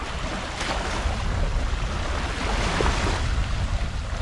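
Small waves washing onto a pebble shore, swelling about half a second in and again around two and a half seconds in, with wind rumbling on the microphone.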